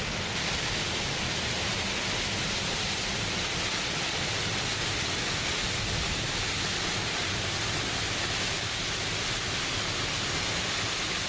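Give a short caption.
Falling Springs Falls, a tall waterfall dropping freely over a cliff onto rocks.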